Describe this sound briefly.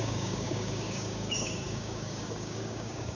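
A motor vehicle's engine running steadily as a low hum that slowly fades.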